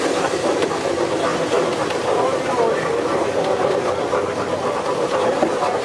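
Running noise of the 1908 GWR steam rail motor heard from inside its passenger saloon: a steady rumble and rattle of the carriage moving along the track, with passengers' voices over it.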